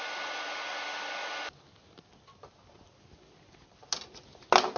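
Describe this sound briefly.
Handheld hot-air plastic welding gun blowing, a steady hiss with a faint hum, as it heats polyethylene and filler rod for welding.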